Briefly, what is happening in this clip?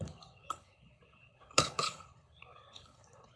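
Metal spoon clinking and scraping against a plate while scooping rice.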